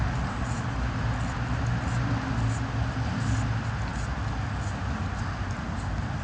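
Husky licking and gnawing the knuckle end of a large femur bone: faint irregular clicks and scrapes of tongue and teeth on bone, over a low steady rumble.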